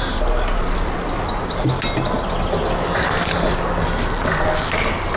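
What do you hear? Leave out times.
Steel kebab skewers clinking and scraping as they are set one by one across a barbecue's metal rails, with a few sharp clicks spaced through.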